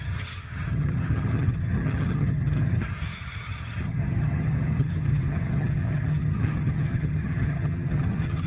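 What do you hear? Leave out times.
Freefall wind rushing and buffeting over a helmet-mounted camera's microphone, a loud steady rumble.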